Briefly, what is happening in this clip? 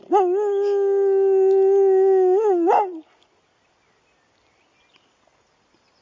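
A dog howling.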